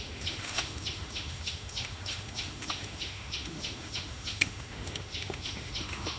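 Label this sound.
animal chirp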